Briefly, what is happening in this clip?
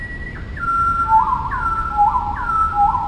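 A shallow river runs over stones.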